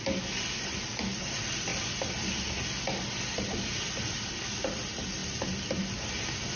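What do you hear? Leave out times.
Chicken pieces sizzling as they sauté with garlic and onion in a frying pan, stirred with a wooden spatula that knocks and scrapes against the pan every so often. The sizzle is steady, with short taps of the spatula scattered through it.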